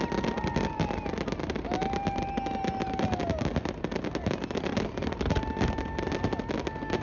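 Fireworks display: dense, continuous crackling and popping of bursting aerial shells and fountains, with a few long steady whistling tones held over it, each for a second or two.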